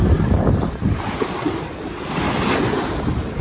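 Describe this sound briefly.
Wind buffeting the microphone and the sea washing past a small sailboat under way.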